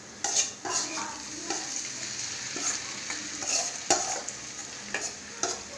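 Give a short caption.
A metal spoon repeatedly scraping and knocking against a steel bowl as spiced elephant foot yam pieces are tipped into hot oil, with the oil sizzling under them.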